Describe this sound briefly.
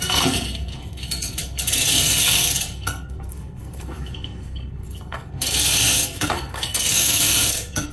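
Steel chain of a manual chain hoist rattling and clinking as it is hauled hand over hand, in several spells with short pauses between them.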